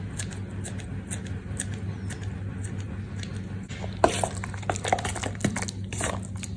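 Kitchen scissors faintly snipping fresh parsley, then from about four seconds in a spoon stirring and scraping a thick aubergine and walnut dip in a stainless steel bowl, over a steady low hum.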